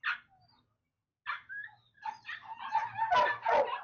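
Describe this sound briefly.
Dogs barking.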